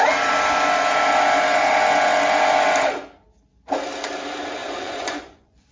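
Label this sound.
milling machine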